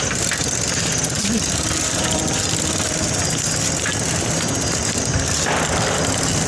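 Bicycle rolling along a paved road: steady tyre and drivetrain noise, with a few clicks and rattles.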